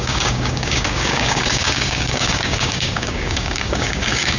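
Foil blind-bag packets of mini figures crinkling as they are handled, a dense run of crackles that is loudest about two seconds in.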